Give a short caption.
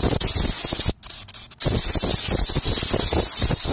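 Compressed-air blow gun blasting air over the top of a plastic fuel tank around the fuel pump locking ring.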